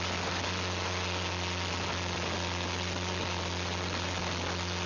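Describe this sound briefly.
Boat engine running steadily at speed with an even low drone, over the constant rush of spray thrown up along the hull.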